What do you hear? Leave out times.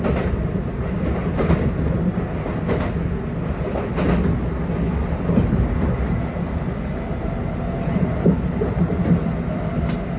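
Kintetsu 1252-series electric train running steadily along the line: a constant rumble of wheels on rail with a faint motor whine that holds one pitch.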